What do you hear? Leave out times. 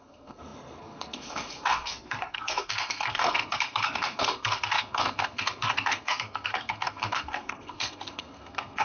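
Typing on a computer keyboard.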